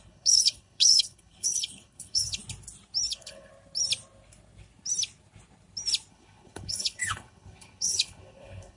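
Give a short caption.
Budgerigar chick begging to be fed.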